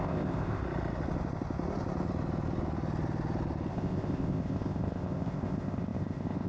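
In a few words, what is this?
dirt bike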